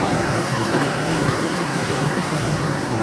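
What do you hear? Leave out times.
Steady road noise from a slowly driven SUV: tyres rolling on asphalt with wind over the microphone, even throughout.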